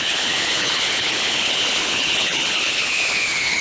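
B-52 Stratofortress's Pratt & Whitney turbofan jet engines running at taxi power: a steady jet rush with a high whine that rises slightly, then slowly falls in pitch.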